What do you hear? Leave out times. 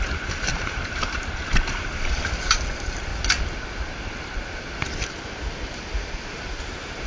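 Steady low rumble of wind and surf on the microphone.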